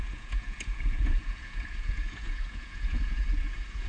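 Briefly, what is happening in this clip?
Shallow stream trickling steadily over rocks, with irregular low thuds and rumble from walking along the bank.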